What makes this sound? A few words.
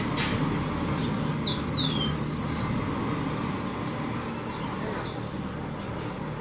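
bird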